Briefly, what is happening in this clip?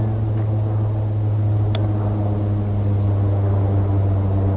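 A steady low hum with a few overtones over the rush of a shallow river running past a gravel bank.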